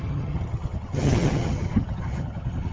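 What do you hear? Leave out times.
Motorcycle engine idling with an even low thudding beat.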